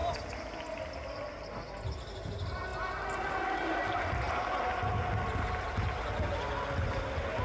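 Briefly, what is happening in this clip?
Game sound from an indoor basketball court: a basketball bouncing on the wooden floor and players' voices calling out in the hall.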